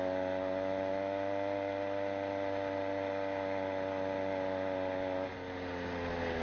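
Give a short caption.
Stock motorized bicycle's two-stroke engine running under way, a loud steady note.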